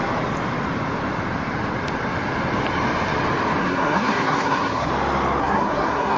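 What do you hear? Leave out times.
Road traffic going past.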